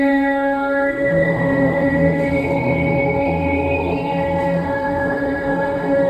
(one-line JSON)
{"title": "Bohicon, Bénin - village souterrain d'Agongointo-Zoungoudo", "date": "2016-11-08 13:33:00", "description": "concert dans le village souterrain d'agogointo", "latitude": "7.18", "longitude": "2.07", "altitude": "165", "timezone": "GMT+1"}